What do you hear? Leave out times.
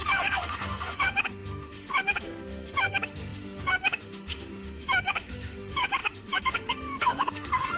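White domestic turkey toms strutting and gobbling repeatedly, several at once, in short overlapping calls.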